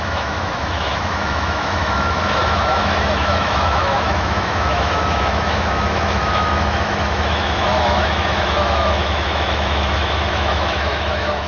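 Loaded coal train's hopper cars rolling along the track, steel wheels on rail making a steady, heavy rumble. A faint high whine is heard in the first half and fades by about the middle.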